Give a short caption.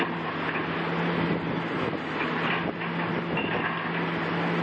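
Demolition excavator's diesel engine running steadily.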